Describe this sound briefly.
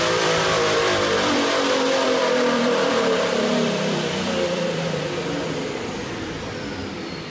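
A supercharged 3.7-litre V6 in a 2011 Mustang, with long-tube headers and a Borla exhaust, runs on a chassis dyno.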